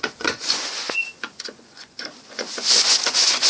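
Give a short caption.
Rapid clicking and scraping of a thin metal reset tool worked into a break-glass manual fire alarm call point while it is being reset.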